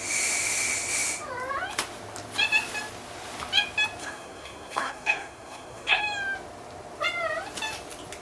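A Munchkin kitten meowing repeatedly: a string of short meows about once a second, mostly falling in pitch. Near the start there is a breathy hiss with a thin whistle in it, lasting about a second.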